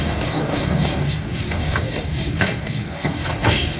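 Metal spatulas scraping and stirring food in a steel karahi wok over a wood-and-charcoal fire, in repeated rasping strokes. Two sharp metal clanks come in the second half, about a second apart.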